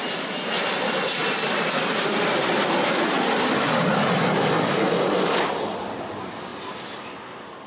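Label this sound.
jet aircraft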